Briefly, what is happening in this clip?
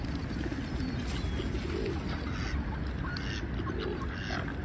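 Mallard ducks and other waterbirds calling in scattered short calls, over a steady low rumble.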